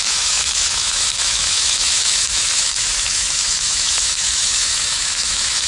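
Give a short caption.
Marinated horumon (offal) and vegetables hitting a hot pan over a campfire grill and frying.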